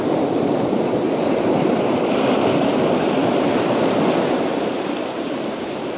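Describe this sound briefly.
Ocean surf.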